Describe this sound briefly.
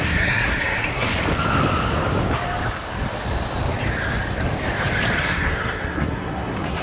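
Go-kart heard from on board as it laps: the engine runs under throttle with a dense rumble of wind and vibration on the camera microphone, rising and dipping through the lap.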